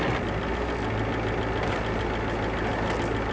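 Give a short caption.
Ford Econoline van's engine running while the van is moved slowly.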